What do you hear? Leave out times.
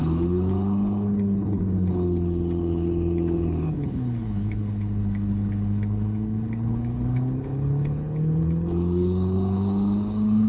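Ferrari SF90's twin-turbo V8 through a Novitec sport exhaust, heard from inside the cabin while cruising at speed.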